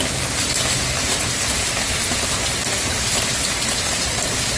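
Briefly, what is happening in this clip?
Steady rain falling on surfaces, a constant hiss with scattered drop ticks.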